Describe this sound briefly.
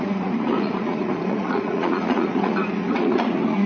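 Hydraulic rock breaker on a JCB JS215 tracked excavator hammering into rock as a rapid, continuous rattle.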